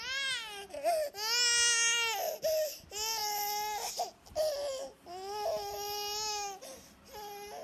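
A baby crying in a run of long, loud wails, each about a second long, easing into quieter, broken fussing about six and a half seconds in. It is fussy crying from a baby who wants to be picked up and cuddled.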